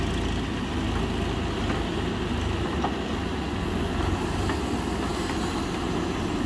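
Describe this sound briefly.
Mahindra SX backhoe loader's diesel engine running steadily as the machine digs soil and swings its loaded bucket, with a few brief knocks along the way.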